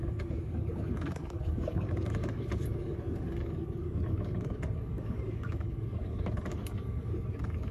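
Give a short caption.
Electric deep-drop reel winding in line under the load of a hooked fish: a faint motor whine that slowly sags in pitch, over a steady low rumble.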